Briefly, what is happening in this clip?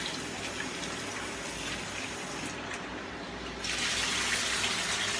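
Oxtail stew simmering in a lidded pot on a low gas flame.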